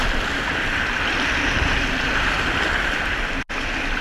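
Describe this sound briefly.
Choppy bay water sloshing and slapping against a plastic sit-on-top kayak as it is paddled through the chop.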